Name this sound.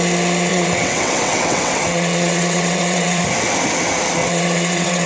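angle grinder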